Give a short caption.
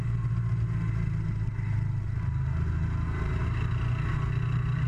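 Moto Guzzi Le Mans II's air-cooled V-twin engine running under way on the road.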